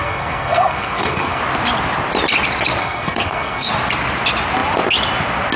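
Tennis balls struck with racquets and bouncing on a hard court: a serve, then a rally of sharp pops every second or so.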